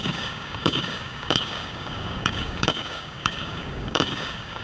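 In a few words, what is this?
fireworks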